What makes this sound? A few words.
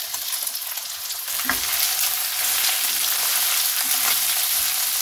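stir-frying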